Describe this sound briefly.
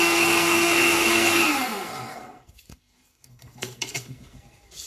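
Electric mixer grinder running with its small stainless-steel jar, grinding dried neem leaves into fine powder.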